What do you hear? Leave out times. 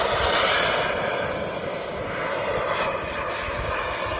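Turbine engine of a 2.5 m radio-controlled F-16 model jet in flight.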